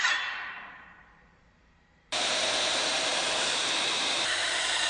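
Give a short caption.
Belt grinder grinding a steel knife blade.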